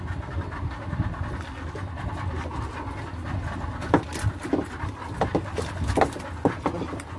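Small fishing boat's engine running with a steady low drone. A few scattered knocks and taps come between about three and a half and six and a half seconds in.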